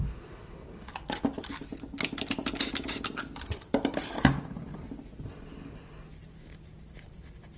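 Close-up handling noises: a soft knock near the start, then about three and a half seconds of scratchy clicking and rubbing as alcohol is fetched and used to clean spots off a 1095 carbon-steel slip joint knife.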